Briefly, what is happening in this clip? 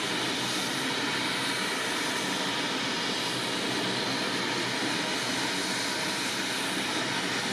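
Ornge medical helicopter running steadily, its turbine engines and rotor making a continuous loud noise with a thin steady high whine over it.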